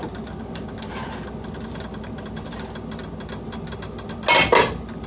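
Two sharp clinks of kitchen cookware knocking together near the end, a quarter second apart, over faint light ticking.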